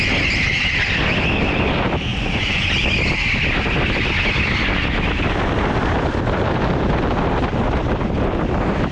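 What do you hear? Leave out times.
Go-kart driven hard, heard from on board: a steady motor and tyre rumble.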